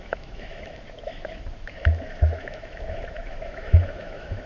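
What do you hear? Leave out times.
Underwater ambience recorded with the camera submerged: a steady muffled water hiss scattered with faint clicks.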